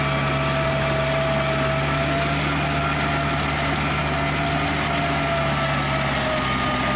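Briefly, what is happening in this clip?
Yanmar tractor's diesel engine running steadily under load, its pitch wavering only slightly, as it drives its steel cage wheels through deep paddy mud to break it up.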